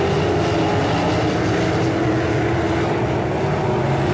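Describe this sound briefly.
A pack of sprint cars' V8 engines racing on a dirt oval. Several engines overlap, each rising and falling in pitch as the cars go around the track.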